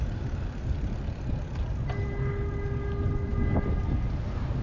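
A horn sounds one steady note for about two seconds, starting about two seconds in, over a constant low rumble of wind on the microphone while riding.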